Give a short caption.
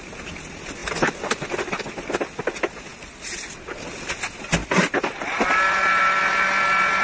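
Light tapping and handling noises.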